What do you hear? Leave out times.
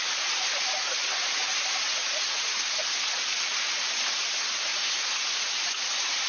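A steady, even hiss like rain, with a few faint clicks.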